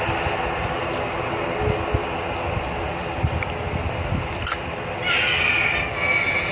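Distant jet engines of a Batik Air airliner on the runway: a steady hiss. A sharp click comes just past the middle, and a harsh, drawn-out call carries through the last second and a half.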